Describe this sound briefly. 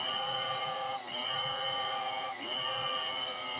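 Stihl 070 two-stroke chainsaw running at high revs while ripping lengthwise along a log.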